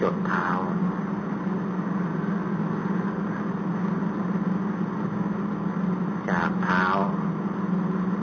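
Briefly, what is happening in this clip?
A steady, loud low hum with hiss runs under a man's voice.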